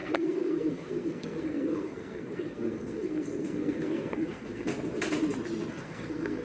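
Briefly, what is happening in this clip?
King pigeons cooing softly: faint, low coos repeating over and over, with a couple of faint clicks.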